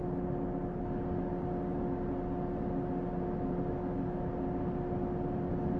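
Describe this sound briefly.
A steady, unchanging hum made of several held tones.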